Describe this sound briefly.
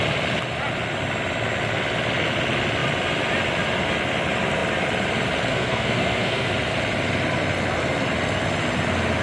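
Heavy Iveco tractor unit's diesel engine running as it hauls a 250-tonne load at walking pace, under the chatter of a crowd of onlookers.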